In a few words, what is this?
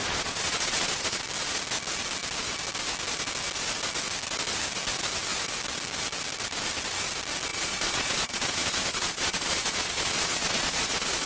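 radio static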